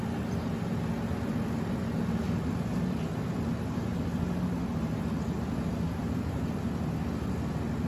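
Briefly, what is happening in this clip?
A few short, faint meows from a street cat over a steady, low, engine-like hum of street noise.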